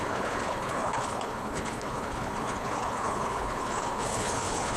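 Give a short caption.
A 2005 Toyota Corolla S engine idling, heard from inside the cabin as a steady, even rush.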